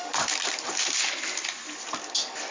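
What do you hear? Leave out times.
Three-and-a-half-week-old Weimaraner puppies vocalizing as they play-fight.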